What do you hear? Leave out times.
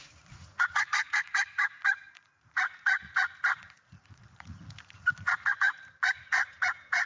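Turkey yelping.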